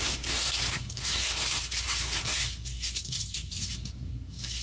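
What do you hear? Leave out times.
Irregular crinkling and rustling of a rolled diamond-painting canvas with its plastic cover film and paper sheet as it is handled and rolled backwards to flatten it, over a steady low hum.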